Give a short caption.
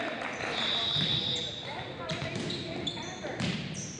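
Volleyball rally in a gym: sharp hits and thumps of the ball, short high sneaker squeaks on the hardwood floor, and players' voices, all echoing in the hall.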